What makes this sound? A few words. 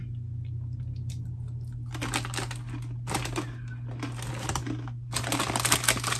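chips bag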